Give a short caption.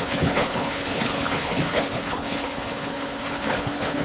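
Small electric gear motors of a remote-control toy excavator whining steadily as its arm and bucket dig, with gritty scraping of sand.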